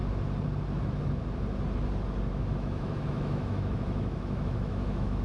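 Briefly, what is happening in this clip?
Single-engine propeller airplane's engine and propeller droning steadily in flight, heard from inside the cockpit.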